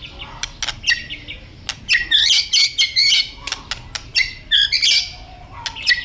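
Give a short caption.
White-rumped shama singing.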